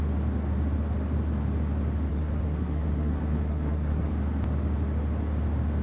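Steady low mechanical hum with a rumbling noise underneath, unchanging throughout, and one faint click about four and a half seconds in.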